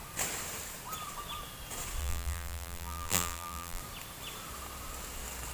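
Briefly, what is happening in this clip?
A sickle cutting goat fodder.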